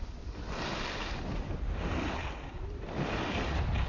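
Wind rumbling on the microphone of a skier moving downhill, with three swells of hiss as the skis scrape and carve through turns on groomed snow.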